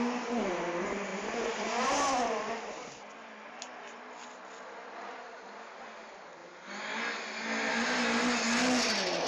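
Rally car engine revving hard as it drives past, its pitch climbing and dropping with gear changes and throttle; the sound fades for a few seconds and swells loudly again from about seven seconds in.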